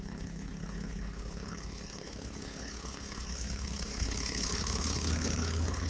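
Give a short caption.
The sound unit of a battery-powered model diesel locomotive running, a steady diesel-engine chug over a low rumble.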